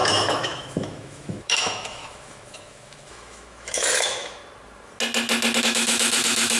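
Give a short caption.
Electric drill boring down through a wooden handle to drill out its metal rivets, the motor's pitch rising and falling as the bit bites.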